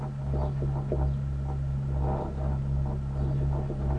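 Steady low hum of a gondola cable-car cabin running along its cable, heard from inside the cabin, with a faint pulsing undertone and faint scattered ticks.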